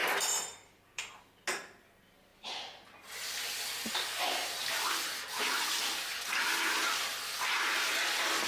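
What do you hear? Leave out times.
A few short splashes of water.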